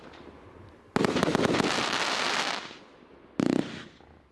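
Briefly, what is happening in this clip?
Riakeo Peking Opera 3 X firework compound cake (241 shots, 20 to 30 mm tubes) firing.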